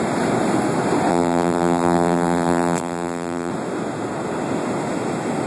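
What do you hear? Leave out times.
Ocean surf from storm-surge waves breaking and washing up a sandy beach: a steady rushing wash that swells and eases.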